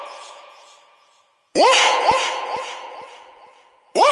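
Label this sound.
delay effect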